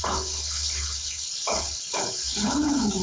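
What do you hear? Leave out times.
Squid and green chilli sizzling steadily in a wok, the spatula knocking and scraping against the pan several times as it is stirred.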